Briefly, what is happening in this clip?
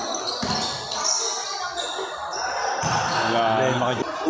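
A basketball being dribbled on a hard court, a few separate bounces, with men's voices calling out over it.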